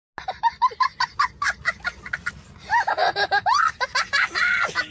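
A young boy laughing hard: quick hitches of laughter, about five a second, that break into longer high-pitched squeals of laughter from about three seconds in.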